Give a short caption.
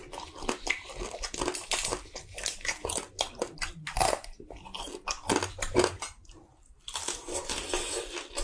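Close-up chewing and biting of soy-sauce-marinated raw crab (ganjang gejang), a dense, irregular run of crisp crunches as the shell and meat are bitten through.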